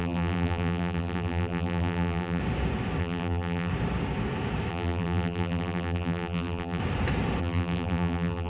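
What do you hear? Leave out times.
Steady low rumble of a car's road and engine noise heard inside the cabin while driving.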